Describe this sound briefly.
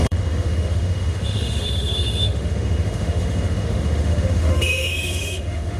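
Auto-rickshaw engine running with a steady low rumble, heard from inside the open passenger cabin while riding in traffic.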